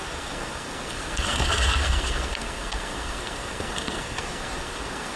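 Small bluefish being landed beside a kayak: a burst of splashing and handling noise about a second in, followed by a few sharp clicks and knocks.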